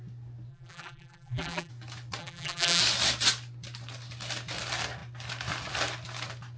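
Brown paper shipping mailer being torn open and crumpled by hand, in several irregular rustling bursts, the loudest about two and a half seconds in.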